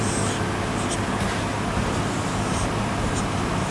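Marker pen drawing on a whiteboard: a longer stroke near the start, then a few brief ones, faint, over a steady low hum.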